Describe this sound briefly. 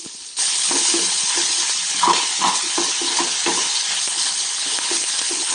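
Sliced onions sizzling as they fry in oil in a nonstick wok, with a wooden spatula stirring them and knocking and scraping against the pan now and then.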